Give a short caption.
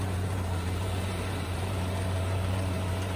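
Kubota rice combine harvester running at work while it cuts and threshes rice: a loud, steady diesel drone that stays even throughout.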